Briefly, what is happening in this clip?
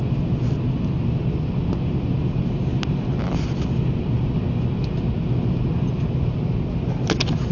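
Steady low drone of an airliner cabin in flight: jet engines and rushing airflow heard from a window seat over the wing.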